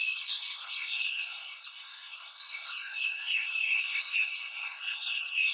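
Many small birds chirping at once, a dense run of quick high chirps and short falling notes that thins out for a moment about one and a half seconds in, then fills in again.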